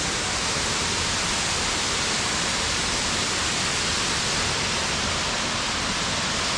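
Waterfall rushing steadily: a loud, even wash of falling water with no breaks.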